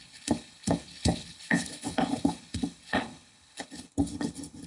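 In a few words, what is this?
knocking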